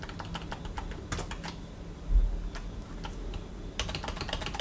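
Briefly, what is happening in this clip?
Computer keyboard typing, faint: scattered key clicks.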